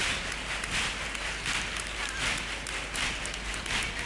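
Theatre audience applauding and cheering at the end of a performance, the clapping swelling in a regular beat about every three-quarters of a second.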